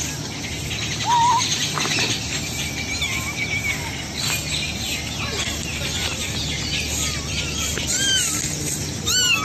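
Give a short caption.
A litter of young kittens mewing.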